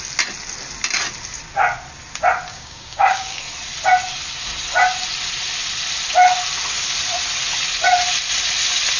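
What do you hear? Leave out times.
Garlic, onion and diced potatoes sizzling in a steel wok.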